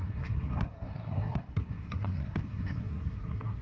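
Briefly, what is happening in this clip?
Aerial fireworks display, shells bursting in quick, irregular succession as sharp bangs over a steady low rumble.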